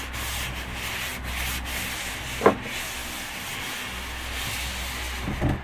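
Old engine oil draining from the sump of a 2024 Nissan Z into a drain pan: a steady hissing trickle, thin and running like water. One brief sharp sound comes about halfway through.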